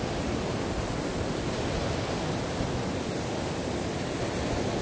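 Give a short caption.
Ocean surf: a steady rush of waves washing on a shore, swelling and easing slightly.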